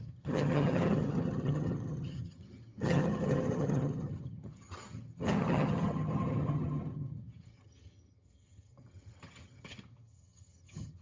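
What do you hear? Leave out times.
Worn drum bearings of a PZ CM 185 drum mower grinding as the drum is spun by hand around its shaft clamped in a vise.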